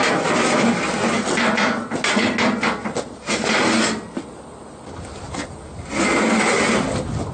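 A 6 mm steel plate being dragged across steel sawhorses and a steel table frame: rough scraping broken by several knocks for about four seconds, then a second, shorter scrape near the end.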